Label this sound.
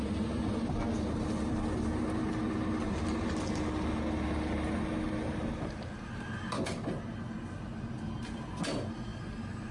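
pipe bursting machine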